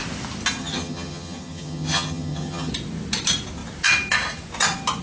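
Light metallic clinks and taps as a split exhaust collar and its clamp are worked loose by hand off a motorcycle's steel exhaust header pipe: a few scattered clicks, the sharpest about four seconds in.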